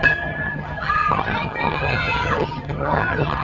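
A metal baseball bat hits the ball with a sharp ping that rings briefly, about a third of half a second in. Spectators then yell over one another.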